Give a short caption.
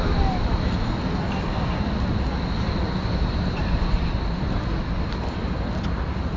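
Outdoor waterfront ambience heard while walking: steady wind noise on the microphone.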